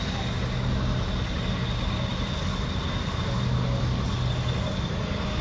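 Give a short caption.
Diesel engines of a Gepard-class fast attack craft running steadily as it manoeuvres slowly: a constant low hum, with a thin steady high whine above it.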